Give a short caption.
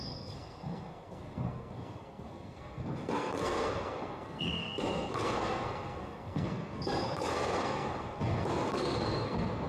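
Squash rally: the ball hitting the rackets and the court walls, each hit echoing in the enclosed court, with short, high sneaker squeaks on the wooden floor. The hits come in bunches.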